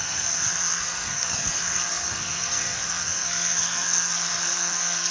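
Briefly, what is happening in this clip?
Compressed air blasting from an air filter cleaning wand inside a large cylindrical hay grinder air filter, a loud, steady, high hiss as the air drives dust out through the filter.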